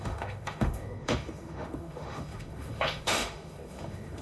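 Metal fork and knife clinking and scraping against a ceramic plate while eating: a handful of separate clicks, with a short scrape about three seconds in.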